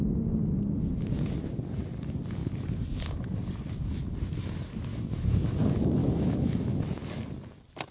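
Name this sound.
wind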